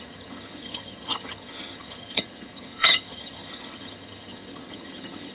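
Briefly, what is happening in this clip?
A fork clinking against a plate during a meal: a few sharp, separate clinks.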